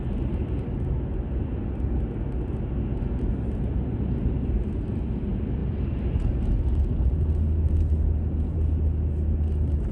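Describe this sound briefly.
Car driving on a road, heard through a dashboard camera inside the car.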